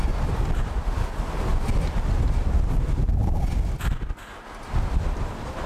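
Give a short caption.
Wind buffeting the microphone.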